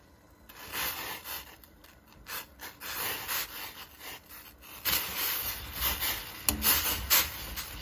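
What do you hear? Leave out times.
Lemons handled from a wicker basket and put into a stainless steel pot of hot water on a gas stove to blanch them: rubbing and rustling.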